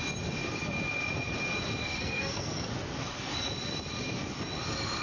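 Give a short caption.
St Kitts Scenic Railway train running, heard from its open upper deck: a steady rumble of the cars on the track, with thin, high squeals from the wheels on the rails that come and go.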